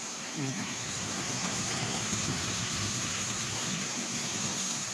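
Large waves breaking and washing against a rocky shore: a steady rush of surf.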